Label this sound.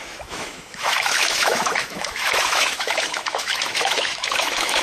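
water splashing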